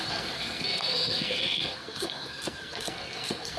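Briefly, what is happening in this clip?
Knife chopping green onions on a wooden chopping board.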